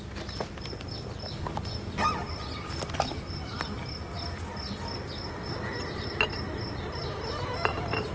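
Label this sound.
insect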